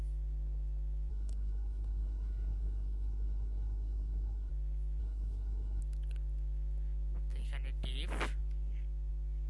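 Steady electrical mains hum with its overtones on the recording line, with a few faint keyboard clicks as code is typed.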